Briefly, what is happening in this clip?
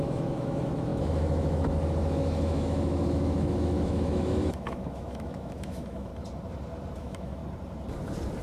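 KiHa 40 diesel railcar's engine running steadily, heard from inside the carriage as a continuous drone.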